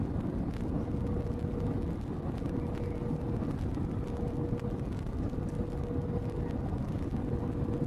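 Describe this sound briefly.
Cabin noise of an Airbus airliner on approach to land, heard from a window seat over the wing: a steady rumble of the jet engines and airflow with a constant hum tone running through it.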